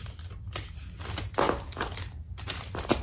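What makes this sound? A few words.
plastic bag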